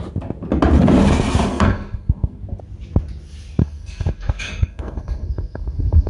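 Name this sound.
detergent drawer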